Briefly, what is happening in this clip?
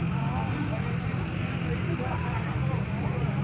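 Motorcycle engines idling, with four quick throttle blips that rise and fall in pitch.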